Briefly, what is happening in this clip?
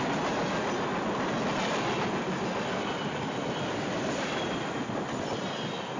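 Freight train's cars passing close by: a loud, steady rumble and clatter of steel wheels on the rails as covered hoppers, flatcars and tank cars roll past.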